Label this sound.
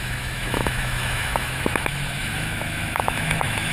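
motorboat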